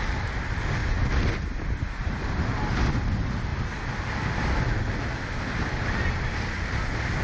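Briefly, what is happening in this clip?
Wind buffeting the microphone of a camera mounted on a slingshot ride's open seat, a steady low noise that rises and falls slightly.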